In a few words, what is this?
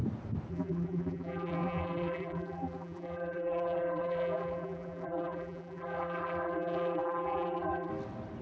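train horn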